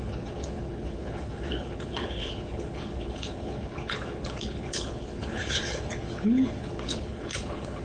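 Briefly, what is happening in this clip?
Close-up eating sounds of chewing and gnawing meat off braised pork back bones.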